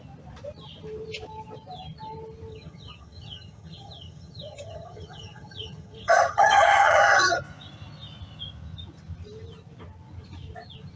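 A rooster crows once, loud and lasting about a second and a half, a little past the middle, over faint, repeated chirping of small birds.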